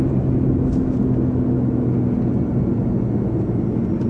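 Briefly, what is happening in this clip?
BMW i8's turbocharged three-cylinder engine droning steadily while driving, heard from inside the cabin.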